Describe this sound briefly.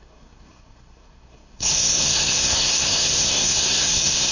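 A glued ring of wood segments held flat against a sanding disc spinning on the lathe: a loud, steady hiss of abrasive grinding wood.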